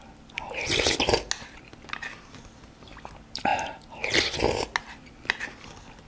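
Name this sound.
slurping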